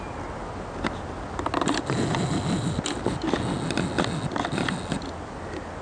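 Camera handling noise: rustling and clicking as the camcorder is moved, starting about one and a half seconds in and lasting about three seconds, with one sharp click near the end.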